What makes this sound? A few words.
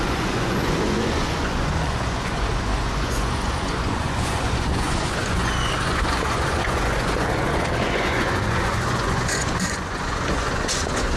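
bus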